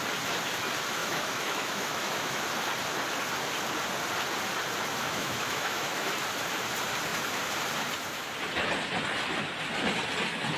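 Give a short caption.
Heavy tropical downpour pouring steadily onto pavement and parked scooters, a dense even roar.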